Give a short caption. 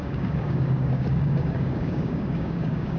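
Steady low drone of an idling vehicle engine.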